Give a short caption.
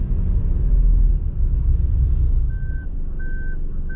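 Low steady rumble of a Suzuki Hustler kei car driving, road and engine noise heard from inside the car.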